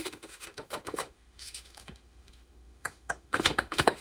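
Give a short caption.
Glossy magazine paper being torn and handled: irregular rips, crinkles and rustles, stop-start through the whole stretch.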